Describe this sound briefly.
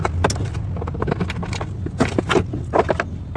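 A hand ratchet wrench clicking in short runs of rapid ticks while the car battery's terminal clamps and hold-down are loosened, with scattered metal clinks and scrapes between the runs.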